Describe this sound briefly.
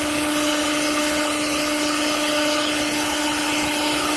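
Hydraulic baler's electric pump unit running with a steady hum and whine.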